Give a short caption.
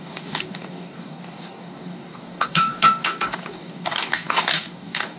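Metal-on-metal clicks and clacks of an SKS rifle being handled: scattered sharp clicks.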